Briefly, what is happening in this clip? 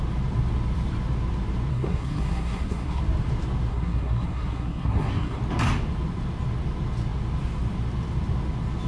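Kintetsu 80000-series 'Hinotori' electric train standing at a platform with a steady low equipment hum.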